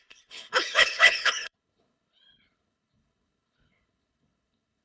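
A cat meowing: a quick run of short, high calls about a second in, then one faint call.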